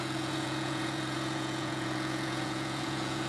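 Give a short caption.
Crawler loader's diesel engine running steadily.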